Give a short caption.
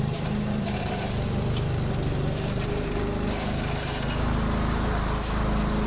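Lawn mower engine running steadily under load.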